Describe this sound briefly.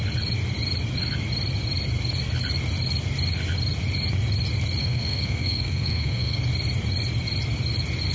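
Night-time chorus of crickets, a steady, fast-pulsing high trill layered in two pitches, over a low steady hum.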